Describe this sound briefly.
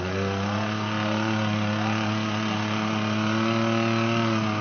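Pickup truck engine revving hard in a mud bog.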